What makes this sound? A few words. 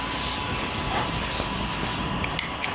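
marker pen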